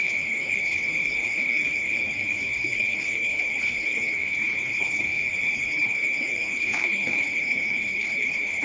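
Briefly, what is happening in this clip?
A steady high-pitched insect trill, unbroken and even in pitch, with a few faint clicks and soft mouth sounds of eating.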